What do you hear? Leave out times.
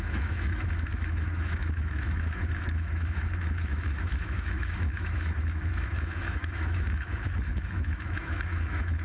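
Road rumble and wind buffeting picked up by a camera mounted on a bicycle's seat post while riding on asphalt: a loud, steady low rumble that does not change.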